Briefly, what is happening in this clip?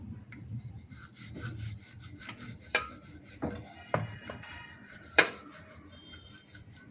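A wooden rolling pin (belan) rolling a stuffed paratha back and forth on a wooden board (chakla): repeated rubbing strokes with a few sharp clicks.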